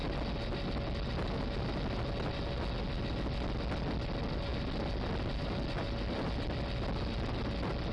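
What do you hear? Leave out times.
Diesel locomotive running as it rolls along the track: a steady engine drone with wheel and rail noise and wind buffeting the microphone.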